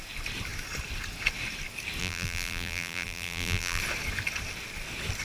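Stand-up paddle strokes pulling through lake water, with water splashing and lapping against a Red Paddle Co paddleboard. Irregular low thuds run under a steady hiss of water.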